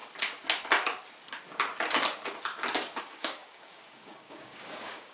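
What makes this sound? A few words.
foil wrapper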